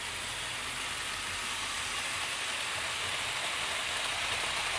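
OO gauge model trains running on the track: a steady rushing of wheels and motors that grows slightly louder as a train of wagons passes close by.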